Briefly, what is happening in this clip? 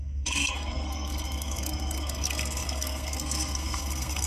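Panasonic refrigerator's automatic ice maker filling its tray with water, with a steady low hum throughout.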